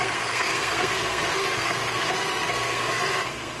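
KitchenAid Artisan stand mixer running steadily, its wire whip beating heavy cream in a stainless steel bowl. The sound cuts off about three and a half seconds in.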